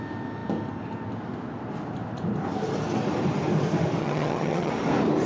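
ThyssenKrupp hydraulic elevator running after a floor button is pressed: a click about half a second in, then a steady mechanical rumble that grows louder from about two and a half seconds in as the car gets under way.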